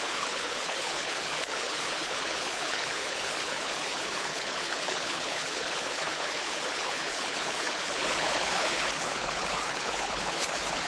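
A small spring-fed woodland stream rushing and splashing over rocks, a steady full wash of water.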